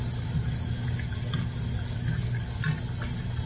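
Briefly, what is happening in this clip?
Dumpling dough deep-frying in hot oil in an aluminium pot: a steady bubbling sizzle. A few sharp clicks of a metal fork against the pot as the dumplings are turned.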